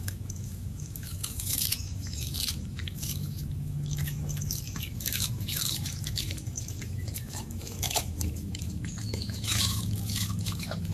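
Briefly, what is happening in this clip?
A dog crunching and chewing pieces of raw green vegetable taken from a hand, in irregular crisp crunches.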